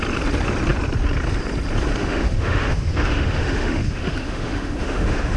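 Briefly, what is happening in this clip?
Mountain bike descending a dirt trail, heard from a GoPro action camera: a steady rush of wind on the microphone and tyres on dirt, with frequent knocks and rattles from the bike over the ground.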